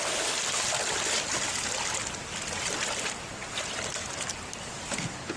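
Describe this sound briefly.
Steady rush of river water with a few scattered knocks and scrapes.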